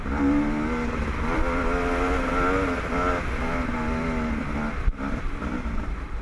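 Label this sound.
dirt bike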